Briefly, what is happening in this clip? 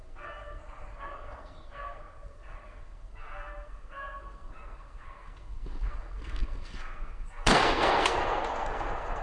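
Beagles baying on a rabbit's trail in a run of short, repeated calls.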